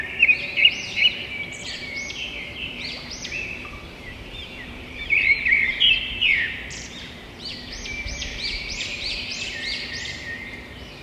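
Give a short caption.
Small birds chirping, with many short calls overlapping.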